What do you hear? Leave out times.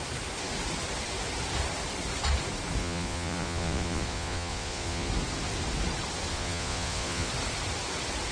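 Heavy rain falling steadily, with rumbles of thunder.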